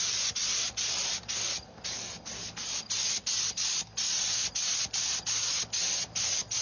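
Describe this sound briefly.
Paint spray gun hissing steadily while spraying a motorcycle gas tank, with several brief breaks in the spray.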